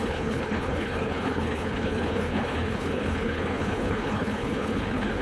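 Two-stage gas furnace running on low-stage fire: a steady rush of the burners and draft inducer fan, with no change in the sound.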